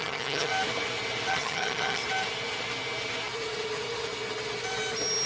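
Hypercube 300 3D printer running a print: its stepper motors whine in steady tones that shift pitch as the print head moves, with a few short chirps early on and a new, higher tone about four and a half seconds in. Underneath is a steady hiss.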